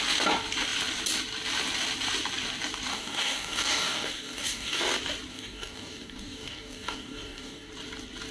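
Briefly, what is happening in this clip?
Clear plastic packaging crinkling and rustling as it is handled and unwrapped, with scattered sharp crackles.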